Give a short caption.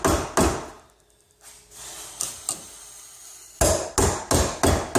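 Hammer striking a screwdriver used as a punch, driving a wedged copper winding out of a microwave oven transformer's steel core held in a bench vise. The coil comes out slowly.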